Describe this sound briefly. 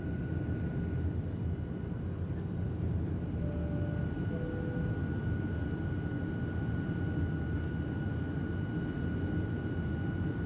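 Steady in-flight cabin noise of an airliner heard from a window seat: a low, even roar of engines and rushing air, with a thin steady high tone above it.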